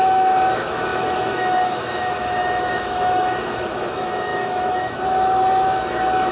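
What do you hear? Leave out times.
Electric floor burnisher running with a steady high motor whine that wavers slightly in pitch.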